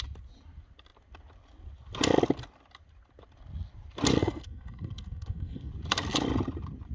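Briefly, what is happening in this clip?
Honda CR85's 85 cc two-stroke single being kick-started cold: it fires in six short bursts.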